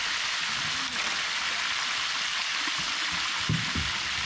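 Fish frying in hot oil in a pan: a steady sizzling hiss, with a brief low knock near the end.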